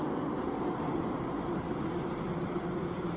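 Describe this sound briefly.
Heavy diesel trucks, among them a DAF CF85 410 tractor unit, driving past at low speed with engines running and tyres on the road.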